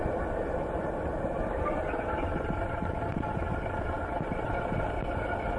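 ESU LokSound sound decoder in an O gauge Class 08 shunter model playing the Class 08 diesel engine's steady running sound through its small speaker as the model moves slowly along the track. A few sharp clicks sound over it, the strongest about three and a half and five seconds in.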